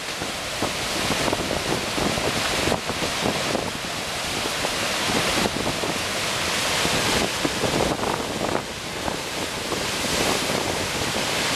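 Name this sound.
dam spillway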